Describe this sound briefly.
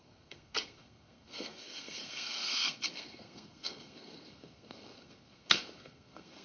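Zeikos tripod's aluminium legs being handled and extended: a few sharp plastic clicks from the leg locks.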